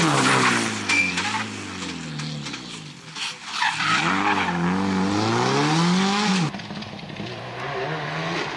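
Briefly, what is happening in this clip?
Subaru Impreza rally car's flat-four engine driven hard, its pitch rising and falling again and again as it accelerates, changes gear and slows for corners.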